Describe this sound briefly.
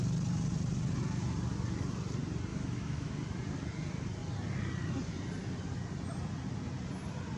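Steady low rumble of road traffic, with no single event standing out.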